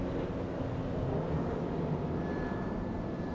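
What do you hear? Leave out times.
Wind buffeting the microphone over breaking surf.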